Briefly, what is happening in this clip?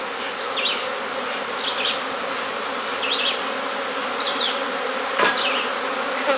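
Honeybees buzzing in a dense cloud around opened hives: a steady, even hum.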